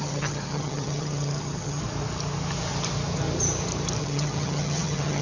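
A motor vehicle engine running steadily, getting louder toward the end, with a few faint clicks.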